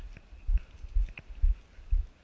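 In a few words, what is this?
footsteps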